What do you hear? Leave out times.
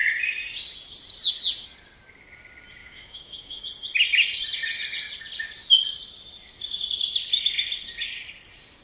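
Songbirds singing: several overlapping songs of quick, high trills and chirps, with a few brief lulls.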